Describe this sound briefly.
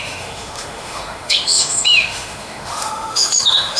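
Songbirds chirping and singing.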